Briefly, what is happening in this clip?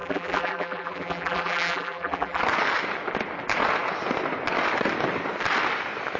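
Many fireworks going off at once: a dense, unbroken run of bangs and crackling.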